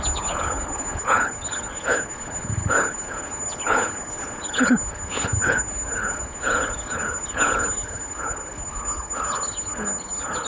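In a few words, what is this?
animal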